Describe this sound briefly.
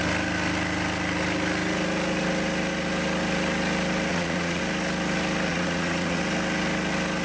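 Hyundai DHY8000SELR silenced diesel generator running steadily at its fixed 3000 rpm. The engine note is constant, shifting slightly in tone a few times.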